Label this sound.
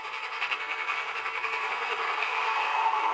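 steam locomotive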